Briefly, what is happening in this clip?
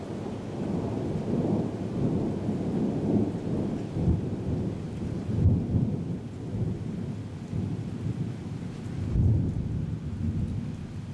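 Thunderstorm: a steady hiss of rain.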